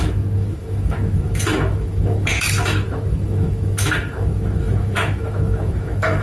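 Miele W1 WCR860WPS front-loading washing machine tumbling a wash load: a steady motor hum, with irregular slaps and clicks as the wet clothes drop in the drum, about one every second.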